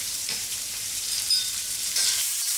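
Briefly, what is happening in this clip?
Diced chicken sizzling as it fries in hot oil in a steel pan, stirred with a metal spoon that scrapes against the pan.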